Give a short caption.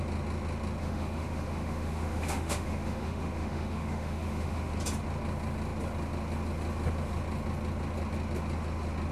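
Diesel railcar's engine idling steadily while the train stands at a red signal, heard from inside the driver's cab.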